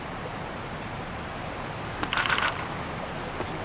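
Steady outdoor background hiss of a golf course broadcast feed, with a commentator's short exclaimed "Oh" a little past halfway.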